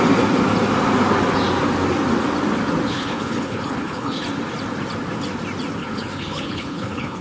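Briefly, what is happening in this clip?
Outdoor traffic noise.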